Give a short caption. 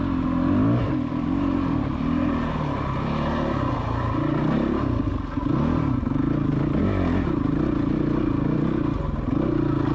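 Yamaha WR450F's single-cylinder four-stroke engine running under a riding load, its pitch rising and falling as the throttle is opened and closed over rough trail.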